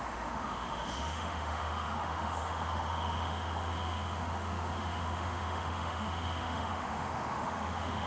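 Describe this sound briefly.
Rural outdoor ambience: a chirping call repeating in short trilled phrases throughout, with the low rumble of distant traffic coming and going. A couple of brief high bird chirps stand out.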